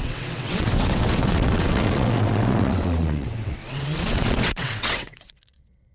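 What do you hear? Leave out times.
Walkera QR X380 quadcopter's motors and propellers whirring over heavy wind noise on its onboard camera, the motor pitch rising and falling as it flies out of control.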